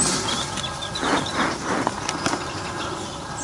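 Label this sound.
birds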